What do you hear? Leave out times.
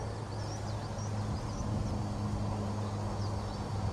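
Countryside ambience: small birds chirping in short, high calls over a steady, low engine hum.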